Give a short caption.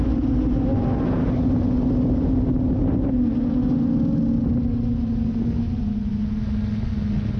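Drone's motors and propellers humming steadily in flight, a loud buzz over a rush of air noise.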